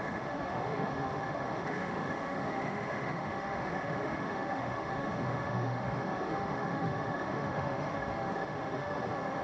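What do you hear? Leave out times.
Metal lathe running under power with a steady gear whine of several tones while a carbide insert tool takes a light skim cut along a 360 brass rod.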